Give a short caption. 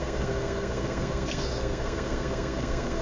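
Steady droning background hum, mechanical or electrical.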